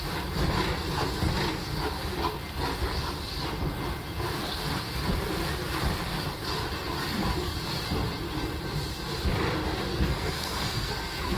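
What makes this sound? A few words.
steam locomotive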